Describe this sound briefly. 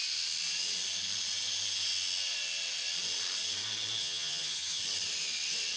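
Angle grinder with a thin cut-off wheel cutting through a Schlage B60 deadbolt latch bolt held in a vise: a steady, high grinding hiss of the wheel in the metal over the motor's low hum.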